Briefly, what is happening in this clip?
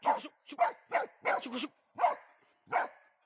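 Hunting dog barking, a quick run of about nine sharp barks that stops a little over half-way through. The dog is barking at a snake it has found in the undergrowth.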